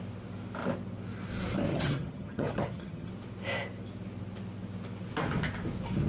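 A run of short creaks and knocks, about one a second, from a wheeled office chair as a person pushes up from its arms to stand and sits back down in it.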